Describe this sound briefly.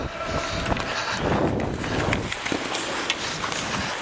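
Ice hockey play: skate blades scraping and cutting on the ice, with scattered clacks of sticks and puck.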